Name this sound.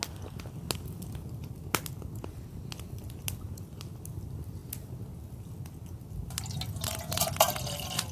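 pouring water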